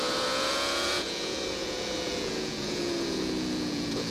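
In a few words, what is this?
motorcycle engine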